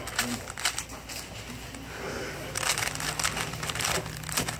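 Transparent plastic Rubik's cube being twisted by hand, its layers giving an irregular run of small plastic clicks as the faces turn.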